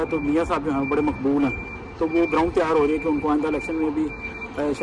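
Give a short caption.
A man talking, outdoors, with a faint high-pitched beep repeating in short, evenly spaced pulses behind his voice and a low background rumble.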